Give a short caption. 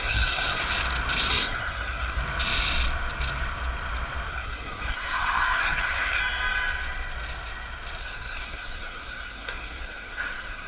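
Wind rumble on the microphone and street traffic noise while riding a bicycle along a city street.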